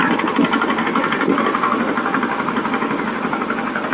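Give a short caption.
A faint engine running steadily, with a fast, even rattle.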